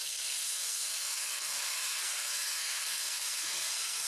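Venison roast searing in hot fat in a cast-iron Dutch oven: a steady sizzle.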